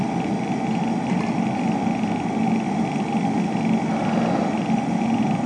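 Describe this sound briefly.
Foundry melting furnace's burner and air blower running with a steady loud rush.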